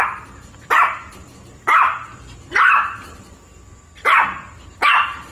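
Shih Tzu puppy barking: six short, sharp barks about one a second, with a short pause before the last two.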